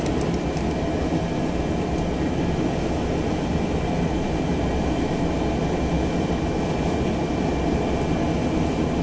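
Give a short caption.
Pilatus PC-12's single Pratt & Whitney PT6A turboprop running steadily on the ground, heard from inside the cabin: a dense rumble with a high, even turbine whine over it.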